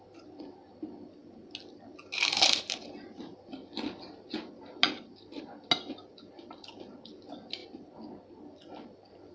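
Close-up crunch as a crispy fried cracker is bitten about two seconds in, followed by crunchy chewing. Sharp clicks come from a metal spoon against a ceramic plate.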